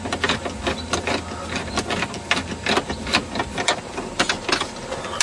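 Small irregular clicks and taps of a screw being taken out of the plastic instrument-cluster surround of a car dashboard, with a sharper click about five seconds in.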